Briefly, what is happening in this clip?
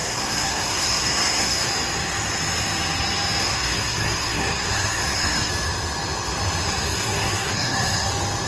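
Blackburn Buccaneer's twin Rolls-Royce Spey turbofan engines running as the jet taxis along the runway.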